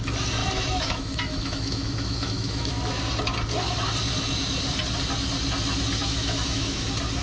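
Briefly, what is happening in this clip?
Fishing boat's engine running with a steady low hum, under a constant rushing hiss of wind and water.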